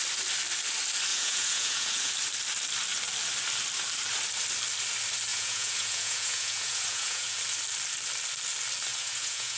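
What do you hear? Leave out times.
Masala-coated Indian mackerel shallow-frying in hot oil on a flat iron tawa, a steady spitting sizzle.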